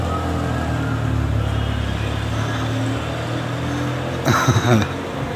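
A steady low engine hum, as of a motor vehicle running nearby. A short cluster of sharp knocks comes about four seconds in.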